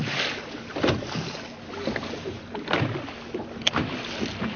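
Water slapping and splashing against the hull of a small boat in uneven surges, with one sharp click about four seconds in.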